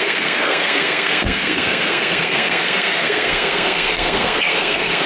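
Steady rushing noise with a few sharp knocks, the loudest about a second in.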